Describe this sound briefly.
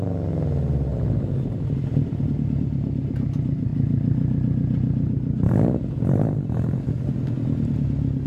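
2011 Subaru WRX STI's turbocharged flat-four on its stock unequal-length exhaust manifold, exhaling through a catless downpipe and a non-resonated Invidia N1 exhaust. It is held on the launch-control rev limiter with rapid popping.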